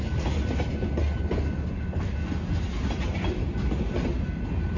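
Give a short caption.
Freight train cars rolling past at close range, a low rumble with many quick clicks of wheels crossing rail joints.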